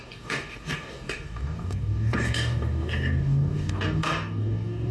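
Metal knife and fork clinking and scraping against a glass pie dish as a slice of baked pie is cut and lifted, a series of sharp clicks, the loudest about two and four seconds in. A low steady hum comes in about one and a half seconds in and continues under the clicks.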